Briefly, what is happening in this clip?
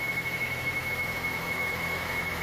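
Plastic injection molding machine running steadily: a continuous mechanical hum with a thin, high whine held throughout and no distinct clunks.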